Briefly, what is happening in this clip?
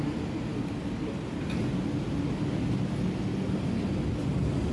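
A motor vehicle running.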